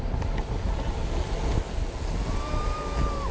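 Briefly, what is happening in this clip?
Heavy wind noise on the microphone of a camera riding on a bicycle in a pack of cyclocross racers, with tyres rolling on pavement and a few sharp clicks.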